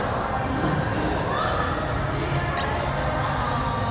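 A marker pen writing an autograph on a photo print, in short strokes, with faint low knocks against the desk.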